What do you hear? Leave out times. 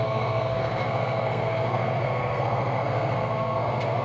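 EMD GP39-2 diesel locomotive's turbocharged 12-cylinder engine working hard as it hauls a heavy freight train.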